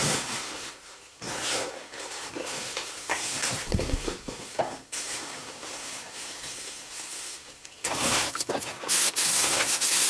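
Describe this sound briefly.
Plastic packing bags crinkling and rustling as packaging is pulled out of a cardboard box, with polystyrene foam and cardboard being handled and occasional knocks.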